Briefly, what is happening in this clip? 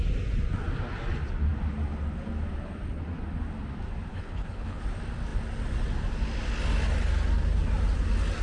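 City street traffic with a strong, steady low rumble.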